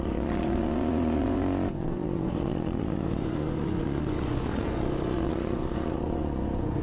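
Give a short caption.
Yamaha Raptor 700R quad's single-cylinder four-stroke engine under way on pavement.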